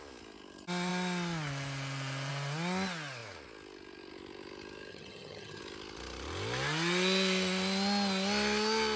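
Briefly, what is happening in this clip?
Two-stroke chainsaw at full throttle bucking a dead log. The engine pitch sags and recovers again and again as the chain loads up in the wood.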